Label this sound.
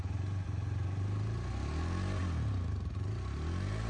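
motorcycle engine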